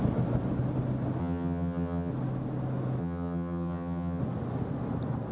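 Steady road and engine noise heard from inside a moving car's cabin, with a low hum running under it that fades about two-thirds of the way in.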